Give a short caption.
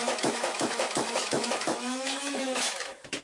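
Nerf N-Strike Elite Infinus flywheel blaster firing full auto.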